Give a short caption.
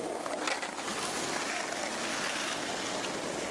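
Skateboard wheels rolling steadily on smooth pavement, a continuous rumbling hiss.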